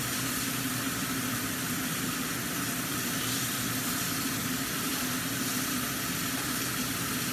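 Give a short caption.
Mackerel sizzling steadily as it fries in a lidded wok, over the constant hum of a kitchen range-hood fan.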